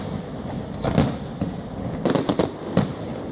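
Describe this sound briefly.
Aerial firework shells bursting one after another in quick succession.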